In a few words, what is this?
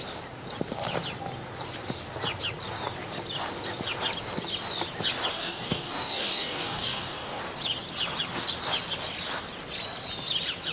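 insect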